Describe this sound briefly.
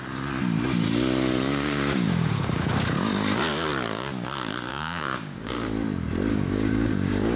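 Single-cylinder four-stroke Honda CRF250R dirt bike engine revving up and down through the throttle as it is ridden.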